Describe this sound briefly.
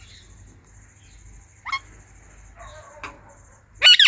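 Ringneck parakeets giving a few faint short chirps.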